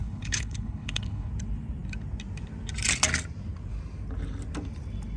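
Small die-cast toy cars handled and set down on a wooden bench: a few light clicks and taps, with a cluster of them about three seconds in, over a low steady rumble.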